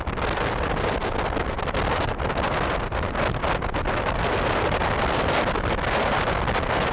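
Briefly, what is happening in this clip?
Heavy wind buffeting the microphone of a camera on a moving vehicle at road speed, over steady road and vehicle noise.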